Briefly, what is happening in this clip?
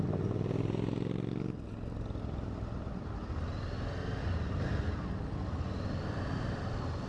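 Motorcycle engine, a Honda CB500F parallel twin, accelerating from a stop in traffic.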